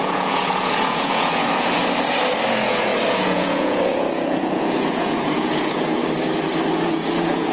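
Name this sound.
race car engine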